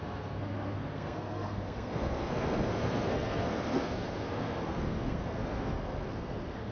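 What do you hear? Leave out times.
Wind buffeting the microphone over waves and rushing water.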